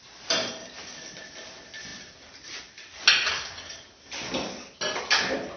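Small ceramic wall tiles clinking and clattering as they are picked up and handled. There are a few sharp knocks, the loudest about three seconds in.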